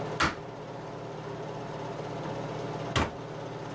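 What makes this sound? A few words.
tin can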